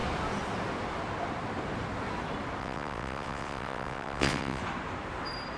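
Wooden vertical-lifting landing door of a 1911 car elevator coming down over a steady background rumble, closing with a single heavy thump about four and a half seconds in.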